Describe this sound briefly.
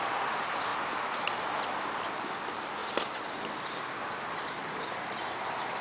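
A steady, high-pitched insect chorus, one unbroken shrill tone.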